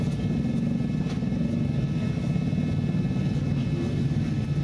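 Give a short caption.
Loud, steady machine drone with a low hum and faint constant high whine, like a motor running nonstop.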